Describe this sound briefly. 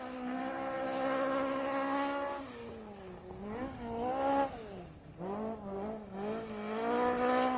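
Historic rally car at full throttle on a gravel stage, its engine revving up through the gears with a sharp drop in pitch at each change.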